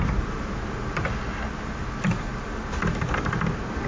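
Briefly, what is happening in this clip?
Computer keyboard typing, irregular keystrokes clicking singly and in short runs.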